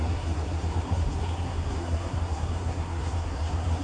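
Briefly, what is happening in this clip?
Woodland ambience: a steady low rumble with faint, scattered bird chirps.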